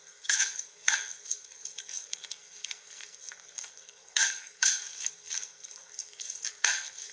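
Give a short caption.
Noodles being slurped from a plate.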